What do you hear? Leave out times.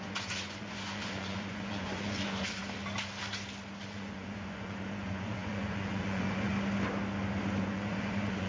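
Long-reach demolition excavator's diesel engine running steadily with a constant low tone, while its grab breaks up a brick wall: cracking and clattering of masonry and falling debris.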